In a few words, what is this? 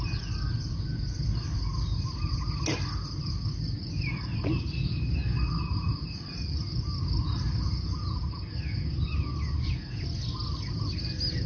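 insects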